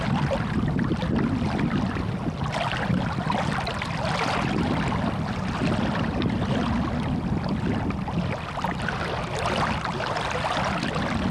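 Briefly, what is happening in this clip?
Choppy lake water lapping and splashing against shoreline rocks in uneven, irregular washes.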